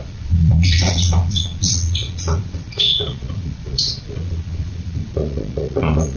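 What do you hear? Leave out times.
A small plastic spoon stirring liquid white glue, coloured pink, in a plastic bowl: faint, irregular strokes of the spoon scraping through the glue.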